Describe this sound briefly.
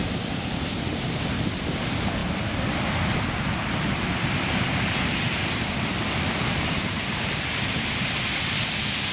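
Rough sea surf breaking and washing foam up the beach as a steady, loud noise, with wind buffeting the microphone.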